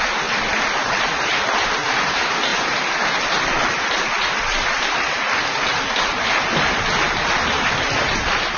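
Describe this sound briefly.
Concert audience applauding.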